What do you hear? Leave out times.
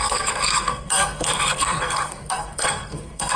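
Steel spoon stirring a thick spice marinade in a glass bowl, clinking and scraping against the glass in uneven bursts. A few sharper knocks stand out.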